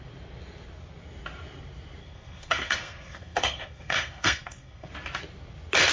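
Diagonal cutters and a length of red 12-gauge wire being handled on a wooden tabletop: a string of short clicks and knocks after a quiet start, the loudest about five and a half seconds in.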